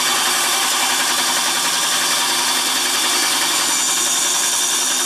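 Small CNC milling machine running steadily: an even, high-reaching hiss with a faint steady hum under it.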